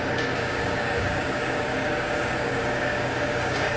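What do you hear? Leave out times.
Steady hum and hiss of stone-workshop machinery.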